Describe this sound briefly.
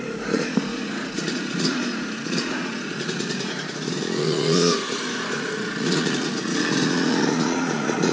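Two-stroke dirt bike engine running.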